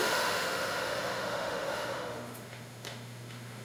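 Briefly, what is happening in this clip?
Slow paced breathing close to a headset microphone.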